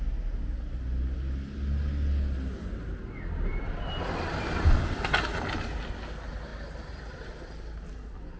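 A vehicle passing on the street: its noise swells up about four seconds in, peaks with a short thump around five seconds, then fades away. Under it is a steady low rumble, with a few short bird chirps.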